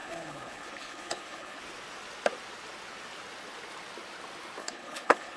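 A few sharp clicks of footsteps on a rocky trail, scattered unevenly over a steady hiss, the loudest near the end.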